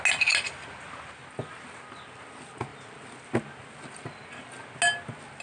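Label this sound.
dough kneading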